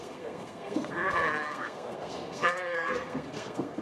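A roped calf bawling twice, in two short wavering calls about a second and a half apart.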